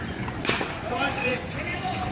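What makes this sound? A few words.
cricket bat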